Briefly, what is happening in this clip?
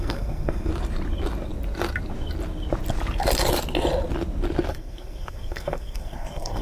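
Crisp pani puri shells being bitten and chewed with a full mouth: a run of close crunches.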